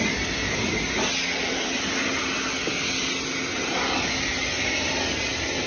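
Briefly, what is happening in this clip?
Self-serve car wash high-pressure wand spraying soapy water onto a car's side panels and wheel, a steady hiss of spray.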